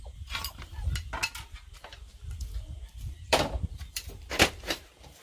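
Sharp knocks and clacks of wooden sticks and offcuts being picked up and handled, with two louder knocks in the second half.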